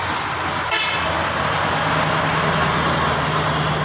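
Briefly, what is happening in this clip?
Heavy truck hauling a loaded lowboy trailer passing close by.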